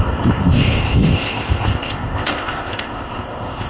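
Mountain bike hopping on its back wheel on stone paving: low thuds of the tyre landing in the first second or so, then a sharp click about two and a half seconds in.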